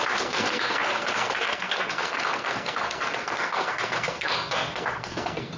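A roomful of people clapping, starting suddenly and dying away near the end.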